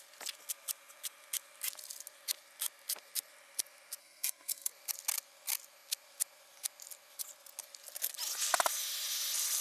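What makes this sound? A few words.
power drill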